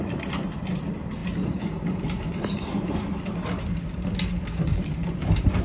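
Wind rumbling on the microphone, with scattered faint crackles and taps from cooking rotis over an open wood fire.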